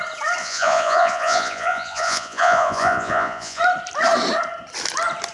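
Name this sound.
beagle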